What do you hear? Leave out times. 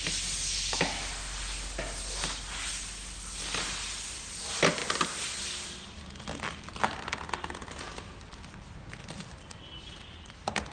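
3M paint protection film being peeled by hand off a car's painted bumper.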